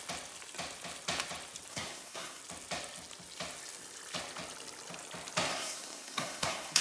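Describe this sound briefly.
Pot of chicken cooking hard on an electric hot plate, bubbling and spattering with a dense, irregular crackle of pops and a few sharper clicks.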